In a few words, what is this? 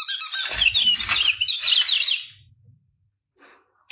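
squeak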